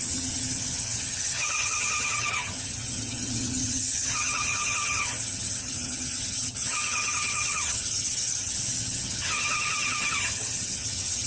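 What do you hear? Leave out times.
Airless paint sprayer's gun hissing steadily as it sprays paint.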